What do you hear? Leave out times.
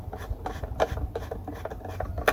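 Irregular clicks and scrapes of hard plastic as the Black & Decker 36-volt battery pack case is handled and pressed together.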